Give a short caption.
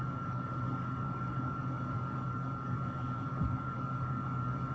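Steady hum of an electric stand fan running.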